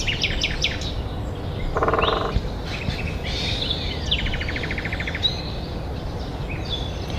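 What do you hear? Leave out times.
Great spotted woodpecker drumming on a dead tree trunk.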